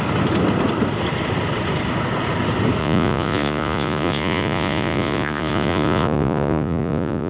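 Motorcycle being ridden over an unpaved dirt and gravel road: a steady engine note under loud, dense road noise from the rough surface. The sound turns duller about two-thirds of the way through.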